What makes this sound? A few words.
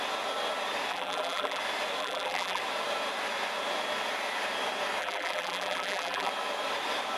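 rotary polisher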